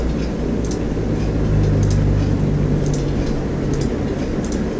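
Computer mouse clicking lightly and irregularly, about a dozen clicks, over a steady low background hum.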